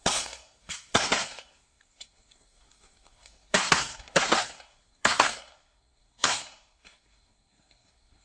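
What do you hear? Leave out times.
Pistol shots from a CZ Shadow, fired mostly in quick pairs with short pauses between groups.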